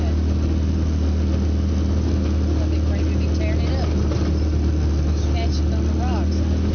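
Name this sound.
UTV engine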